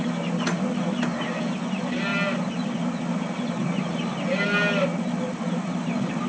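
Calves bawling twice, short high-pitched calls a few seconds apart, over a steady low hum.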